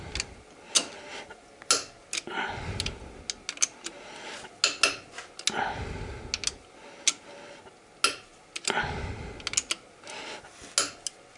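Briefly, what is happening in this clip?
Cylinder head bolts on a VAZ 21126 engine being broken loose one after another with a socket wrench on an extension: scattered sharp clicks and knocks of the wrench and socket, with the worker's heavy breathing close to the microphone between them. This is the first loosening pass, each bolt turned only about ten degrees.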